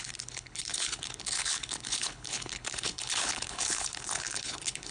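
Foil wrapper of a Panini Prizm football card pack being torn open and crinkled by hand, a dense run of sharp, irregular crackles.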